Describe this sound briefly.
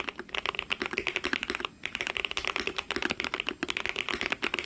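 Fast, continuous typing on a Keychron Q1 mechanical keyboard with lubed Gateron Phantom Red linear switches on a polycarbonate plate, tape-modded and PE-foamed: a dense run of key strikes that stops briefly a few times.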